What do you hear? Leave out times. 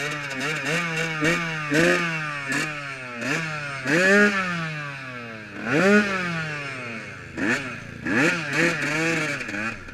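Off-road dirt bike engine under way, its revs rising and falling over and over as the throttle is opened and closed.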